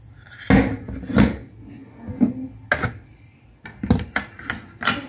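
Sharp plastic clicks and knocks from a small portable rechargeable fan being handled and turned over, about seven of them spread irregularly from about half a second in, the loudest near the start and near the end. No fan hum is heard.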